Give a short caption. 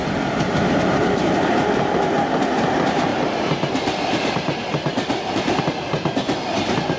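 A passenger train hauled by a ChS7 two-section DC electric locomotive passes. The rumble builds as it approaches.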